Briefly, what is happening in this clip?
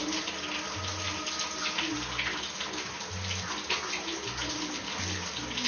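Tap water running steadily into a bathtub.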